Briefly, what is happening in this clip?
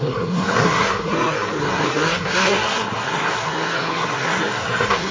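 Supercharged LS3 V8 of a 2004 Pontiac GTO, heard from inside the cabin, revving while the car sits stationary at the line. During a held rev a high supercharger whine rises with the engine note, and both drop away together.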